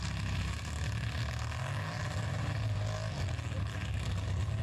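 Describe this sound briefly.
Engine of a lifted 1940s Chevy mega truck running loud in a mud bog.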